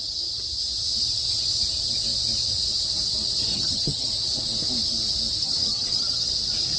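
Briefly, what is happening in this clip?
Chorus of insects singing steadily, a continuous high-pitched drone made of several pitches held together.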